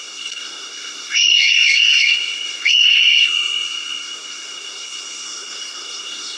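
Recorded call of a red-tailed hawk played back over the webinar audio: two loud, high-pitched calls at about one and a half and two and a half seconds in, over a steady hiss, with fainter short rising calls near the end.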